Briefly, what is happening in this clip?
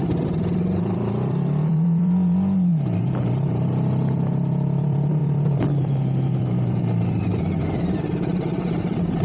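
BMW G 310 motorcycle's single-cylinder engine pulling under throttle.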